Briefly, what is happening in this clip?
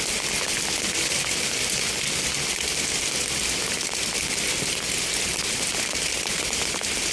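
Steady rain falling, a constant hiss with many small drops ticking through it.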